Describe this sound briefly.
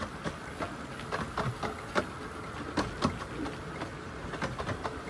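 15-inch gauge steam locomotive Spitfire and a train running side by side, a steady rumble with frequent sharp clicks of wheels over the rails.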